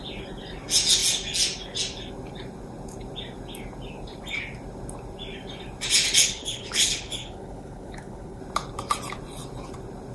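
Close-up mouth sounds of eating yogurt off a plastic spoon: lip smacking and slurping in two clusters, about half a second in and again around five and a half seconds in, with a few short clicks near the end.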